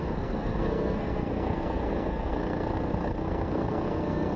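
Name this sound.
go-kart engine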